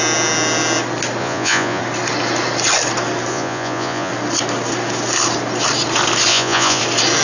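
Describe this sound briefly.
Adhesive medical tape being pulled off its roll in several short, loud rips, with rustling and crackling of bandage and absorbent pads as a cat's foreleg is bandaged.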